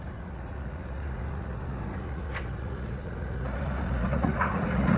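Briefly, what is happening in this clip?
Heavy digger's diesel engine running, its pitch and level rising and falling as it works, with stones clattering as it knocks down a stone wall.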